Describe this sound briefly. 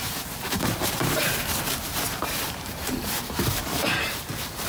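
Irregular smacks of boxing gloves landing as two boys spar, a dozen or so knocks spread unevenly, a few of them sharper than the rest.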